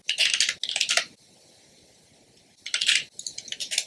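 Computer keyboard typing: quick runs of keystrokes in the first second or so and again near the end, with a pause of about a second and a half between.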